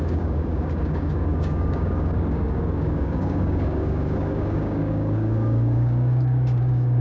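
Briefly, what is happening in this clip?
Renault Clio 2 RS four-cylinder engine running steadily while driving on a circuit, heard from inside the cabin.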